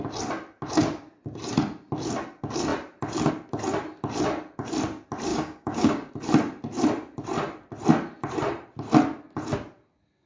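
A steel hand file rasping back and forth across a plastic ukulele saddle in steady strokes, about two a second. The saddle is being filed down about half a millimetre to lower the string height.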